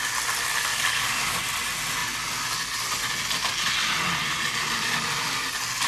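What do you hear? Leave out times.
Battery-powered toy bullet trains running on plastic track through a vertical loop: a steady whirring and rattling of small motors and plastic wheels.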